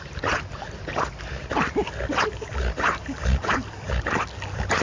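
Rhythmic water splashing, a stroke about every half second or so, from a dog swimming close by and paddling.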